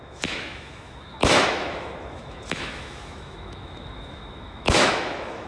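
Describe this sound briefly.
Enigma 'Garden in Spring' firework fountain-and-shot combo.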